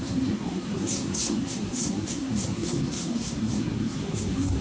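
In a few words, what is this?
safety razor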